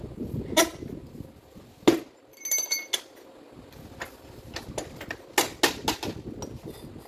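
Steel tools and parts being handled on a metal workbench: low handling noise at first, then a sharp metal knock about one and a half seconds in, a brief ringing clink a moment later, and several lighter metallic clicks and clinks near the end.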